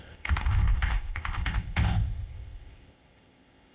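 Typing on a computer keyboard: a run of quick keystrokes, then one louder keypress about two seconds in.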